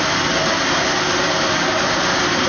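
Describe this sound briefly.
Polypropylene baler twine extrusion line running: a steady, even machine noise.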